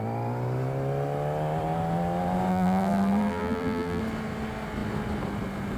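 Yamaha R6's inline-four engine through an Akrapovic exhaust, accelerating gently in gear. Its pitch rises smoothly for about four seconds, then holds steady.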